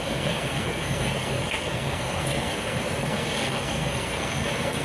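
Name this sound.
cooking pot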